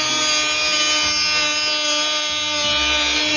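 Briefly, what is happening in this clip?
Handheld rotary tool with a small cutoff disc running at high speed and cutting a notch into the edge of a door frame, a steady whine.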